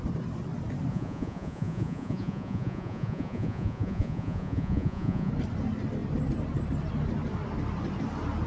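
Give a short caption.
City street traffic: a steady low rumble of car engines and tyres on the road.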